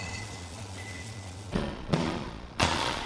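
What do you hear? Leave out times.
Knife slicing a banana on a wooden chopping board.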